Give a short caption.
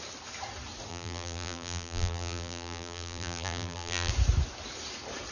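A Japanese Black cow in labour shifting about on straw bedding: rustling and a few soft, low thumps of her hooves.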